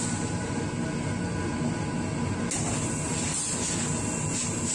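Steam iron pressing a wool jacket's collar seam, with short hisses of steam over a steady low machine rumble from the pressing setup.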